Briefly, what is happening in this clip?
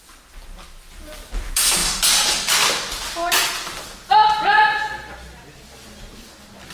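Longsword fencing exchange in a large gym hall.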